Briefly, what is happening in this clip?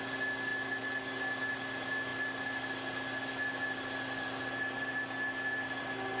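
Amada CM-100-AN CNC cut-off saw cutting square metal bar with its 14-inch carbide-tipped circular blade.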